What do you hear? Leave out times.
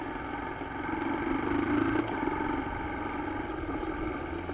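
Motorcycle engine running at low road speed, with wind and road noise on the bike-mounted camera.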